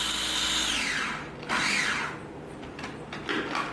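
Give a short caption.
Small electric food processor chopping fresh herbs. A couple of clicks as the lid is fitted.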